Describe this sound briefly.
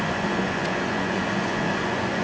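Steady machine hum and hiss of a fan running.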